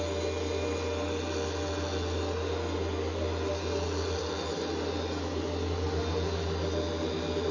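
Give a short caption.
Handheld electric car polisher running steadily as its pad buffs car paint during paint correction.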